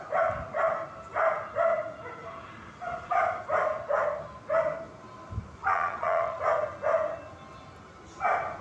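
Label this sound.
dog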